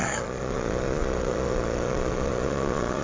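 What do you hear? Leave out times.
Can-Am Ryker three-wheeler's engine pulling steadily as the trike accelerates from low speed, its note holding a nearly steady pitch while the road speed rises. Wind noise runs over it.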